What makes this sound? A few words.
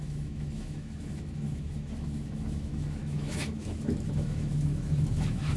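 gondola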